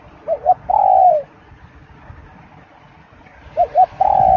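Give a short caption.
Spotted dove cooing.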